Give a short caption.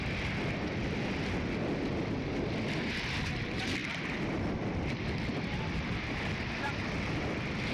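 Steady wind buffeting the microphone, with small waves washing in over a pebble shore in a few swells of hiss.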